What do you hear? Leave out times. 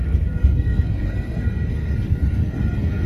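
Freight train of Herzog hopper cars rolling steadily past, wheels on the rails making a continuous low rumble.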